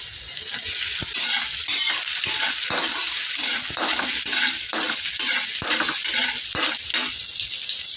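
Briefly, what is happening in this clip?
Chopped onion and garlic sizzling as they fry in an aluminium wok, with a metal spatula repeatedly scraping and clacking against the pan as they are stirred.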